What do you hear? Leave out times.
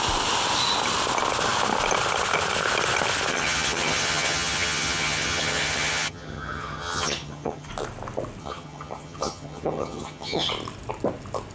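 Diet Coke being poured into a glass: a steady fizzing pour whose pitch rises as the glass fills.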